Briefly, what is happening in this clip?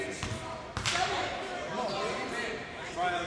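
Basketball game in a large gym: a ball bouncing on the hardwood court, with players' and spectators' voices shouting over the play, all echoing in the hall.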